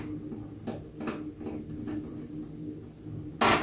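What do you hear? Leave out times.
Screwdriver and screws clicking and knocking against the metal frame of a PC case while a graphics card's bracket screw is fitted.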